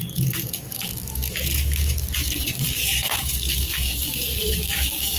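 Hot coconut oil sizzling in a metal kadai, getting a little louder about one and a half seconds in as mustard seeds are tipped in, with scattered sharp pops and crackles as the seeds begin to splutter.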